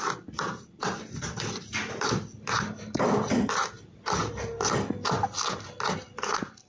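A stick poking and scraping dry grains through a plastic funnel into a glass bottle, giving irregular scratchy taps and rustles several times a second.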